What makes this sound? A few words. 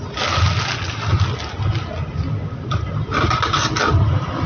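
vehicle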